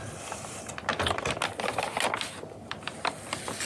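Paper rustling and crackling as a sheet is handled and shifted: a quick run of small crackles about a second in, then a few scattered ticks.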